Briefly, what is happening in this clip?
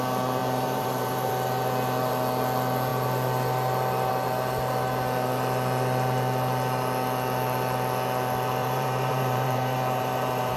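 Gas-powered leaf blower engine running steadily, a constant drone that slowly grows quieter as the distance to it increases.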